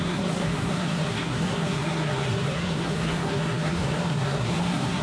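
Pressure washer running steadily, its motor and pump humming under the hiss of the water jet as it blasts caked mud off a car's molded floor carpet.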